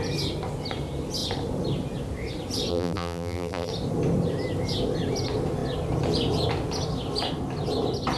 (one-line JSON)
{"title": "propach, horses - Propach, horses", "description": "man running to the shelter with two horses before thunderstorm.\nrecorded july 2nd, 2008.\nproject: \"hasenbrot - a private sound diary\"", "latitude": "50.85", "longitude": "7.52", "altitude": "256", "timezone": "GMT+1"}